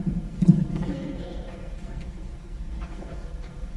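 A few soft knocks and thumps in the first second, like footsteps and someone settling onto a bench, then a quiet hall with a faint low steady hum.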